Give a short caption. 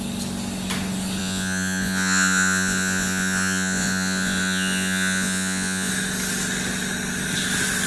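Dental surgical equipment sounding a steady high-pitched tone over a low steady hum during gum surgery.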